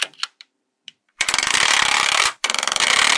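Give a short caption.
Small neodymium magnetic balls clicking and snapping together as pieces are pressed onto the maze, in sharp single clicks and quick runs of clicks.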